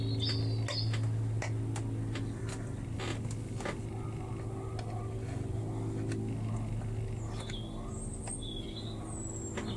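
Small clicks and taps from hands working plastic model parts and a length of wire, two of them sharp and loud about a half and one seconds in, over a steady low hum. Short high chirps come near the start and again late on.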